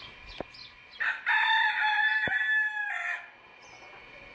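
A rooster crows once, starting about a second in and lasting about two seconds. Short high chirps from the surrounding chickens come before and after the crow.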